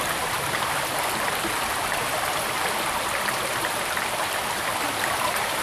種瓜坑溪, 成功里 Puli Township - Stream sound
Stream
Zoom H2n MS+XY